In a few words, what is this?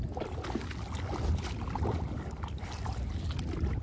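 wading water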